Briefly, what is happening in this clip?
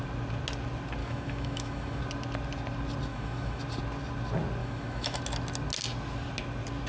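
Hex key turning small machine screws under a 3D printer's aluminium extruder plate: sparse light metallic clicks and ticks.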